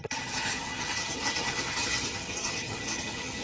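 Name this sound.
cat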